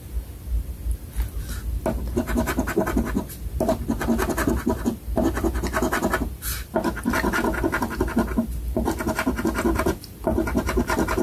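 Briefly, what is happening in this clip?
A coin scraping the latex coating off a paper scratch-off lottery ticket, faint: quick rubbing strokes in short runs with brief pauses between them.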